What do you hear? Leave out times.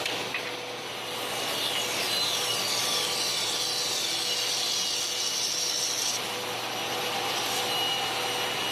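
CNC band saw running and cutting through stacked wooden boards: a continuous sawing noise over a steady machine hum.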